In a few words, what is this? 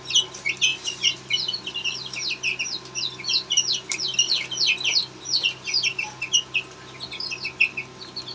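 chicks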